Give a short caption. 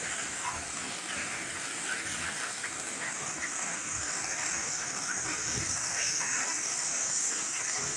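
Engine-driven maize thresher running with cobs being fed into its hopper: a steady hiss with a scattered rattling crackle of cobs and kernels being shelled, over the drone of its engine.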